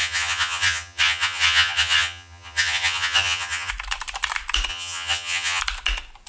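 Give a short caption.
Keychron K2 (V2) mechanical keyboard with clicky blue switches being typed on at a quick steady pace: a dense run of key clicks broken by a few brief pauses.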